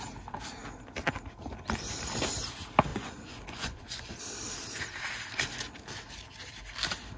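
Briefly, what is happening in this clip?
Pages of a small paperback guidebook being turned and handled: soft, faint paper rustling and riffling, with a few light ticks and taps.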